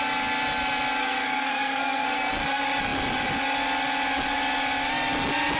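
FPV racing drone's electric motors and propellers whining steadily in flight, recorded by the onboard camera. The pitch dips briefly a few times as the throttle eases, then steps up near the end as the drone climbs.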